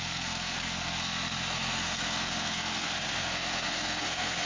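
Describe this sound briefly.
Yanmar F16 compact diesel tractor running steadily while driving a 115 cm PTO rotary mower through grass.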